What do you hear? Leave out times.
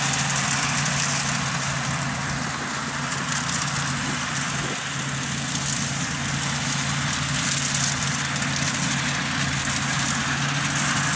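Kubota DC70 rice combine harvester running steadily while harvesting, a loud, even engine hum with the rush of the machinery over it.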